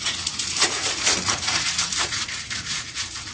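Aluminium foil crinkling as it is folded and pressed around a section of hair, a run of faint, irregular crackles that thins out toward the end.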